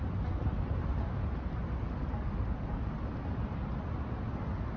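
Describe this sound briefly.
Steady city road-traffic noise.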